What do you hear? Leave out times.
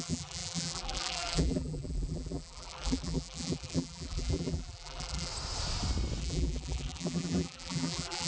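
Walkera 4F200 RC helicopter in flight, its Turbo Ace 352 motor and rotor whining high, the pitch wavering up and down as the throttle and pitch change. A loud, uneven low rumble of wind on the microphone runs under it.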